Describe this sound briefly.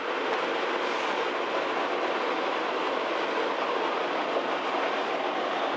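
Steady rushing noise of a ferry under way.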